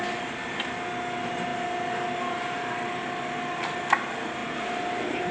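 Steady electrical hum with a faint held tone from the energised machine control panel, and a light click about half a second in and a sharper click a little after three and a half seconds in.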